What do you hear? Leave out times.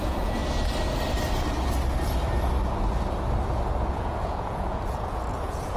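Steady rumble of road traffic on a highway bridge.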